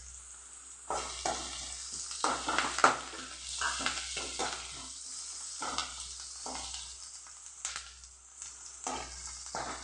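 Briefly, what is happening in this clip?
A steel ladle stirring and scraping sliced onions, green chillies and curry leaves around a kadai as they fry in oil, in irregular strokes over a light steady sizzle.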